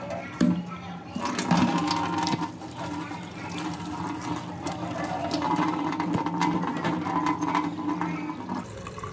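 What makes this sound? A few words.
water tap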